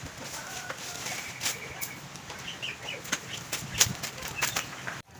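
Dry leaves and twigs rustling and crackling in a scatter of short clicks, with a few faint short bird calls.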